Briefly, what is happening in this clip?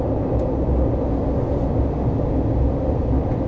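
KTX high-speed train running, heard inside the carriage: a steady low rumble with a few faint clicks.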